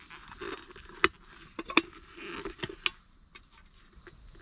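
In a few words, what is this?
water pouring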